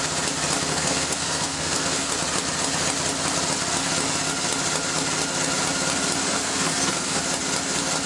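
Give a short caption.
Vintage Indian motorcycle engine running steadily, with a fast, even firing beat that holds throughout.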